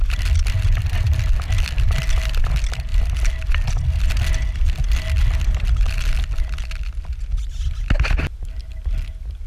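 Wind buffeting the microphone as a steady low rumble, with footsteps crunching on a gravel track. A sharp knock from the camera being handled comes about eight seconds in, and the wind rumble is quieter after it.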